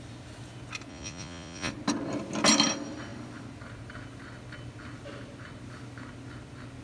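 Small metallic clicks and knocks as a wire drawing machine's capstan is handled and worked loose on its shaft, with a loud clank about two and a half seconds in. A steady low hum runs underneath.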